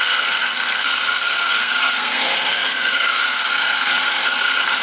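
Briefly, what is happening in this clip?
Bandsaw running and ripping a thin strip off the edge of a wooden block, trimming it square, with a steady whine over the sound of the cut.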